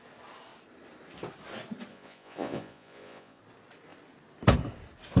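A few soft bumps and shuffles, then two loud heavy bangs less than a second apart near the end, knocking sounds in a house.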